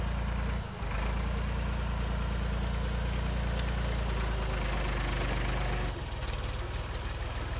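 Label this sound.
tractor engine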